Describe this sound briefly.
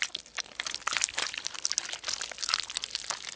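Paper cutouts being handled and pressed against grid paper: continuous crinkling and rustling of paper with many small crackles.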